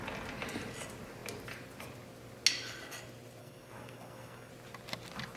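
Scattered faint clicks and taps of metal lathe tooling being handled, with one sharp metallic click about two seconds in, over a faint steady hum.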